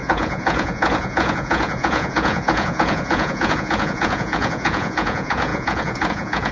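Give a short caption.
1942 Kelvin K2 two-cylinder, 8¼-litre marine diesel engine running at a slow, even beat, each firing stroke a distinct knock.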